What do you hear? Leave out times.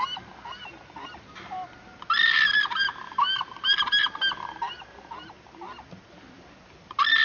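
Waterbird calls.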